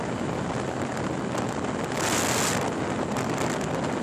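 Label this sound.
motorcycle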